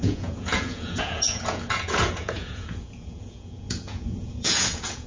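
Small hand tools and a plastic LED bulb housing being handled on a rubber work mat: a few light clicks and scrapes, with one louder, sharper click or scrape near the end as a small screwdriver is picked up and brought to the bulb's LED board.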